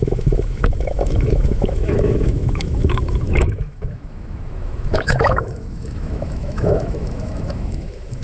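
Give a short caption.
Water noise in a muffled, underwater-sounding rumble, with scattered small clicks and knocks.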